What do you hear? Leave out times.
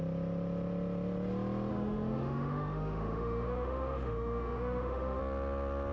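2018 Yamaha R1's crossplane inline-four running through an Akrapovic Evolution exhaust while riding.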